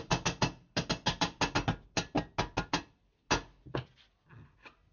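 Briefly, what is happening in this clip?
Clinks and knocks of metal parts of a vintage Iwata air compressor's electric motor being handled and fitted together during reassembly.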